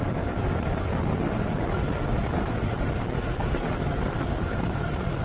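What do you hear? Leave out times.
Electric bike riding at speed, wind rushing over the microphone with a faint steady whine from the motor underneath.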